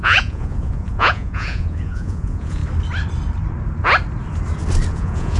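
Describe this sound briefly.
Magpies calling from a tree: about ten short, harsh calls, irregularly spaced, over a steady low rumble.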